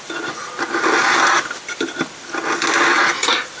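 Hobby knife blade drawn through soft foam along a metal square: two scraping strokes about a second long each, with a few light ticks between them.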